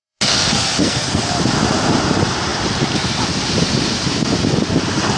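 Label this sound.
sea waves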